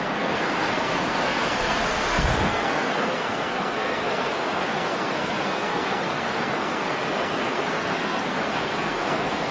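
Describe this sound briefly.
Glacial meltwater river rushing steadily over a gravel bed.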